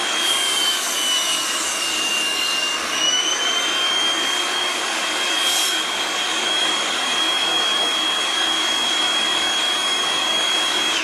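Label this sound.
table saw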